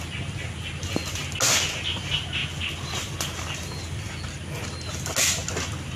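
Dry branches snapping as they are broken off by hand: two sharp cracks, about four seconds apart.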